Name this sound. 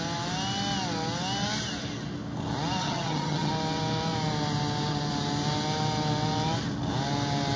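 chainsaw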